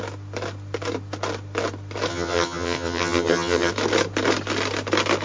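Irregular scratching and crackling, like material being crinkled or rubbed close to a microphone, growing denser and louder, over a steady low electrical hum.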